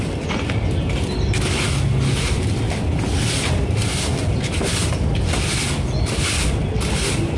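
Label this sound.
broom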